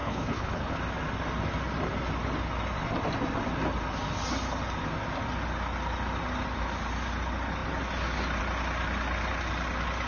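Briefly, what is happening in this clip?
Articulated lorry's diesel engine running steadily at low speed as it creeps through a tight turn.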